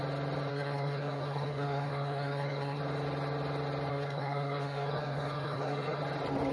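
Small cooling fan motor in a cake display fridge running with a steady hum.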